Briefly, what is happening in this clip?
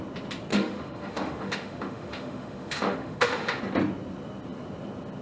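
Sheet-metal front access panel of a gas furnace being unscrewed and pulled off.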